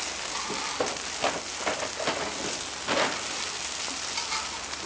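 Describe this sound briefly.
Shredded pumpkin pancakes sizzling in oil on a cast-iron pot-lid griddle (sotttukkeong), a steady frying hiss. Frequent sharp clicks and scrapes come from metal and wooden spatulas against the iron as the pancakes are pressed and turned.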